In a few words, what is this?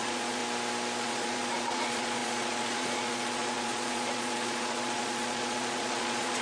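electrical hum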